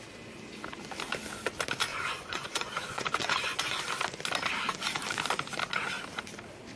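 Floor bicycle pump with a dial gauge being worked stroke by stroke to inflate a bike tyre toward about 20 psi: a short hiss of air with each push, among clicks and rattles from the pump.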